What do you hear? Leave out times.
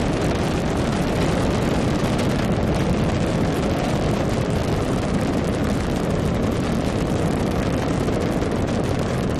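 Falcon 9 first stage's nine Merlin engines firing during ascent, heard as a steady deep rumbling rocket noise.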